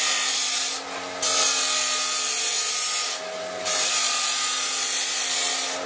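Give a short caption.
Angle grinder with a thin cut-off disc cutting slots into leaf-spring steel, its whine wavering under load.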